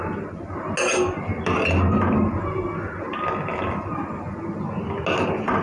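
A steel spoon clinking and scraping against a stainless steel mesh strainer and pot while boiled basmati rice is scooped in to drain. Sharp clinks come about a second in, again shortly after, and twice more near the end.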